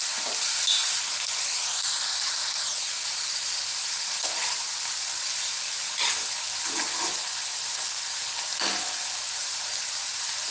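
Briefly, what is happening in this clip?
Medu vadas deep-frying in hot oil in a kadhai over a medium gas flame: a steady sizzle with scattered sharper pops and clicks.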